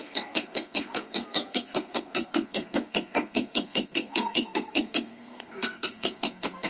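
A small hammer tapping a steel chisel against the stone roller of a masala grinding stone, about four to five sharp strikes a second, pecking a rough texture into the stone. The strikes pause briefly about five seconds in, then resume at the same pace.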